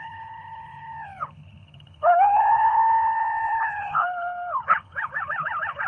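Coyote howling: two long, steady howls that drop away at the end, followed about four and a half seconds in by a quick run of wavering, quavering yips.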